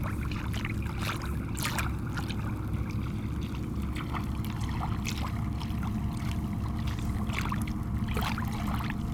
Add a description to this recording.
The end of the end of Pointe d'Arçay, a sandy jetty in the sea. The small waves and a fishing vessel passing.